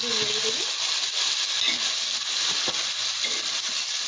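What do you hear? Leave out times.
Ginger-garlic paste and sliced onions sizzling in hot oil in a metal pot, stirred with a metal spoon that knocks and scrapes against the pot now and then.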